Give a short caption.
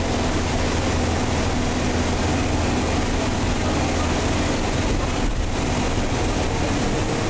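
Ashok Leyland bus's 160 hp turbocharged engine running at steady cruise, heard from the driver's cab as a constant low drone under a steady rush of road noise.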